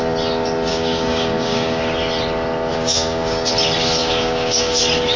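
Small aviary finches chirping: many short, high chirps scattered irregularly, over a steady low hum.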